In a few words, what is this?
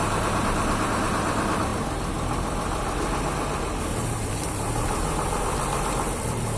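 bus engine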